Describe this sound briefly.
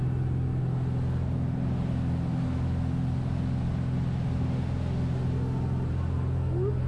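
Fishing boat's engine running steadily at cruising speed under way: a deep, even drone heard from inside the cabin.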